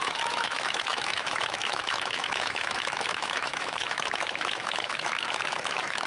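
Crowd applauding: dense, even clapping.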